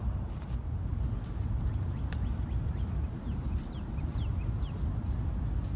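Small birds chirping in short, high, falling notes over a steady low rumble, with two sharp clicks, one about two seconds in and one near the end.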